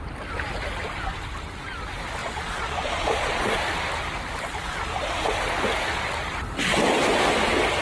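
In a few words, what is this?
ocean waves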